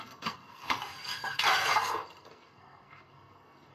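Metal clinks and a loud clatter about a second in as a metal lid is handled and set over a frying pan on a gas stove, followed by a quieter steady background.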